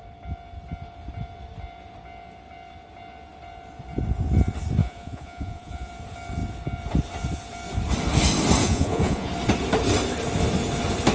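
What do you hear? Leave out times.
A Kintetsu electric train passes over a level crossing.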